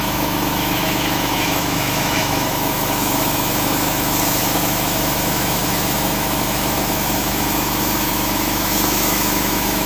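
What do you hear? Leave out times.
Pressure washer engine running steadily, with the hiss of high-pressure water jets spinning under a Whisper Wash rotary surface cleaner as it scrubs a concrete driveway.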